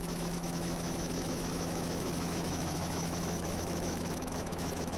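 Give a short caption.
Helicopter engine and rotor running steadily on the ground, heard loud from inside the cabin.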